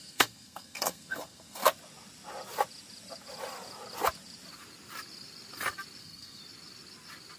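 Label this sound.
knocking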